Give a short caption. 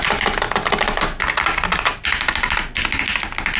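Typing on a stock Wooting 60HE keyboard with Lekker Hall-effect linear switches in a plastic case, on a deskmat: fast, steady keystroke clatter, smooth with no rattle.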